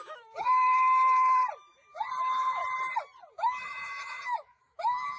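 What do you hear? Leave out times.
A person screaming over and over at a black bear.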